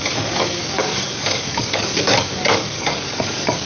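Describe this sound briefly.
A spoon stirring paneer in masala and water in a bowl, clinking against the bowl at irregular moments over a steady hiss.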